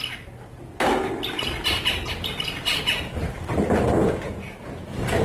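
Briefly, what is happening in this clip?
Zebra finches in wire cages chirping and fluttering.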